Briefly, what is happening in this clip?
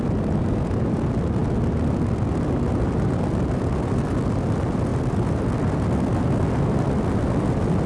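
Ferrari F430 V8 engine running as the car drives alongside.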